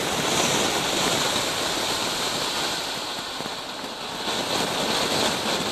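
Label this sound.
firework fountain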